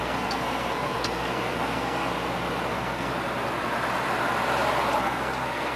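Scania 124L 420 truck's 12-litre inline-six diesel running steadily while driving, heard from inside the cab mixed with tyre and road noise. The rush of noise grows a little louder about three and a half to four and a half seconds in.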